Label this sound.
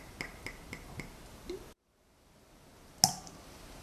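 pouring liquid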